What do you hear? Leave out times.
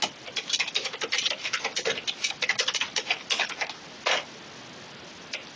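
Typing on a computer keyboard.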